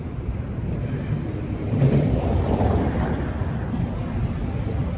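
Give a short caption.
Outdoor street noise.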